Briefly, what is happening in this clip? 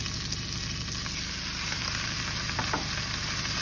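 Sliced onions sizzling in hot oil in a pressure cooker, stirred with a metal slotted spoon that scrapes and clinks against the pot a few times.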